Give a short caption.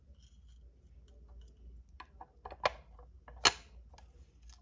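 Scattered clicks, taps and rustles of small parts and tools being handled while a model is assembled, a few sharp knocks ringing briefly.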